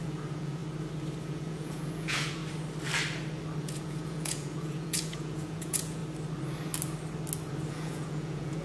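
Kaffir lime leaves torn and snapped by hand to strip out their stems: two longer rips about two and a half seconds in, then a series of short crisp snaps. A steady low hum lies underneath.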